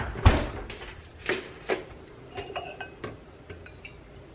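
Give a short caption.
Espresso-making clatter.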